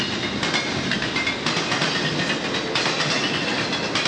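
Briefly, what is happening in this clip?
Conrail intermodal freight train rolling past.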